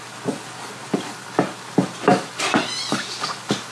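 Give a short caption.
A wooden spoon tapping and scraping in a metal frying pan while stirring and breaking up ground turkey.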